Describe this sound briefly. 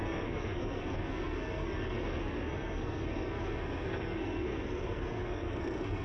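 Empty tank cars of a freight train rolling along the track, a steady rumble of wheels on rail.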